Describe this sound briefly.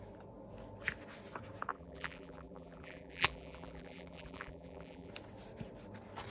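Old paper pages of a miniature 1879 hymn book being leafed through and handled: soft papery rustles with scattered sharp clicks and a few louder snaps, over a faint steady hum.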